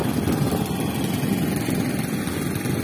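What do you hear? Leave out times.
Steady drone of a motorized fishing boat's engine, mixed with the rush of strong wind on the microphone.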